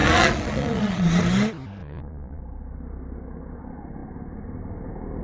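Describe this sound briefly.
Turbocharged BMW straight-six engines revving hard at a drag-race start line, the pitch rising and falling in repeated waves.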